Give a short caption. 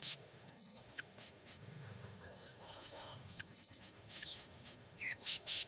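Male blue-crowned hanging parrot (serindit) calling continually.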